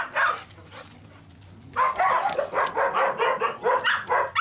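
Dogs barking: one bark right at the start, then from about two seconds in a rapid, continuous run of barks, about four or five a second.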